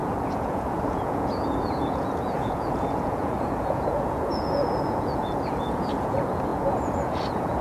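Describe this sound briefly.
Steady hum of road traffic carrying across the river, with small birds calling in short, high chirps throughout.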